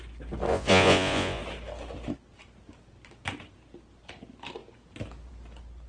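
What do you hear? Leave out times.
Hollow plastic ball-pit balls clattering and rustling against one another as a dog churns through the pit.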